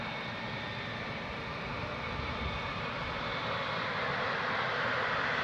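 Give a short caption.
Boeing 777 freighter's twin GE90 turbofan engines at taxi power.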